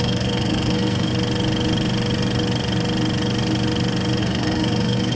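Steady mechanical whirring and rapid clatter of a film projector running, with a constant hum under it.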